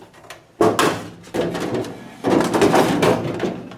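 Sheet-metal outer cover of a GE Spacemaker microwave being pulled and slid off its frame: a sudden clank about a second in, then a longer scraping rattle of metal on metal in the second half.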